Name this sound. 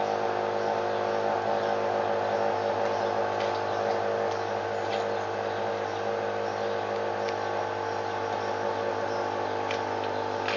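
engine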